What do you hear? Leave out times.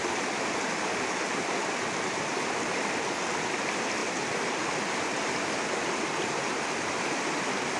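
Fast-flowing river water rushing and churning white over rocks, a steady unbroken rush.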